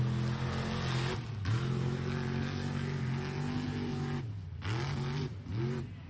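Lifted mega truck's engine revving hard as it drives through a mud bog. The revs dip briefly about one and a half seconds in and climb again. Near the end they drop off, with a few short throttle blips before rising once more.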